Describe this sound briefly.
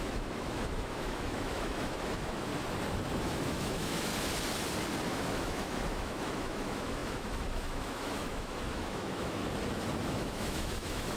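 Rough surf: waves breaking and washing against the rock jetty, with strong wind buffeting the microphone.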